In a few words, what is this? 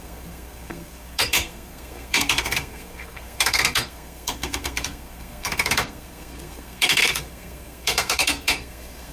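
rotary switch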